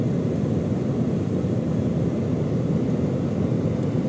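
Steady low rumble of an airliner's engines and rushing airflow, heard inside the passenger cabin in flight.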